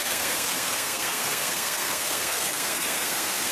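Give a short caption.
HVOF (high-velocity oxy-fuel) thermal spray gun firing: a loud, steady hiss from its flame jet while it spray-coats the part.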